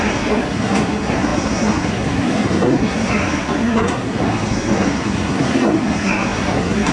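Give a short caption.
Paddle steamer Waverley's 1946 Rankin & Blackmore triple-expansion steam engine running: a steady mechanical clatter and hiss.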